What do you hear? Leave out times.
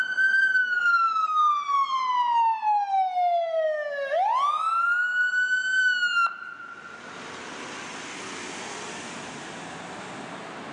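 Ambulance siren wailing.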